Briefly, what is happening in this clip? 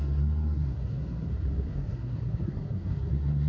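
Caterpillar 972L wheel loader's diesel engine working under load as it digs into and lifts a bucket of crushed gypsum.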